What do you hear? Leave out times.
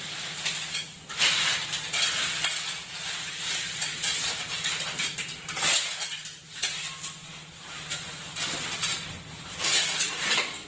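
Hoes and shovels scraping and chopping through a heap of wet concrete mix on a cement floor, in irregular strokes with metallic scrapes and clinks.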